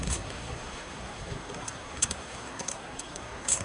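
A few faint, short clinks, typical of a horse's metal bit and bridle tack as it is ridden at a walk, over a steady low rumble of wind on the microphone.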